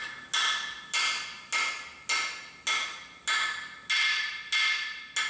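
Hammer tapping a small freeze plug into a Ford 351 Windsor engine block: ten even, light strikes about every 0.6 s, each ringing briefly.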